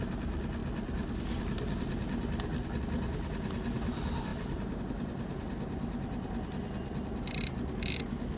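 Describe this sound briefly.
Small outboard motor of a solo fishing skiff running steadily at low speed, a continuous low hum.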